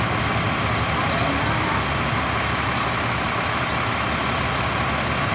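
Recycling truck's diesel engine idling steadily while the truck stands still.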